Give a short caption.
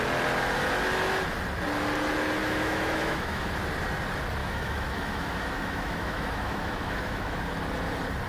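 Race car engine heard from on board at racing speed, its pitch climbing through each gear and dropping back again and again at the gear changes and braking points, over heavy wind and road noise.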